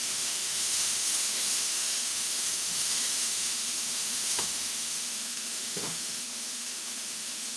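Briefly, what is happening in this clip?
Chopped cabbage and onion sizzling in a hot steel wok, stir-fried with a metal wok spatula that scrapes and clicks against the pan every so often.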